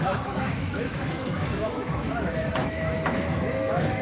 Auf der Sommerkirmes, die temporär auf einem Prakplatz im Zentrum der Stadt aufgebaut wird. Der Klang von zwei Fahrgeschäften und einigen wenigen Jugendlichen Besuchern.
At the summer fun fair, that is temporarily build up on a parking place in the center of the village. The sound of two different funfair attractions and some rare young visitors.